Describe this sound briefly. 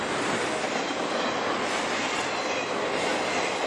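Freight train at a grade crossing.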